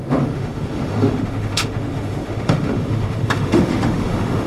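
A boat engine idling steadily, with a few sharp knocks as a freshly landed hapuku flaps against the deck grating.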